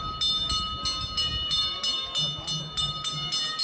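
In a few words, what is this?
bell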